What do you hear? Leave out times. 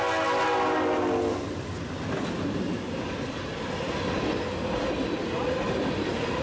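Norfolk Southern diesel freight locomotive blowing its horn as it passes close by.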